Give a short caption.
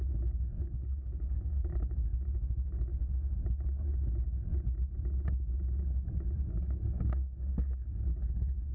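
Wind buffeting the microphone and water rushing and spraying along the hulls of a Hobie 20 racing catamaran sailing fast.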